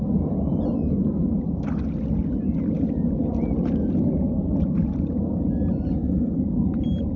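Steady low rumble of wind on the microphone, with faint short high chirps and a few small clicks over it.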